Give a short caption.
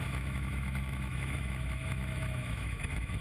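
Small engine of a mini Corvette race kart running steadily at racing speed, heard on board, with a constant rushing noise over it and a faint whine that wavers in pitch.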